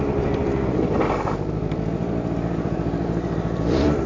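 Small scooter engine running steadily at low revs as the scooter rolls slowly; near the end a brief rush of noise comes as the engine note drops.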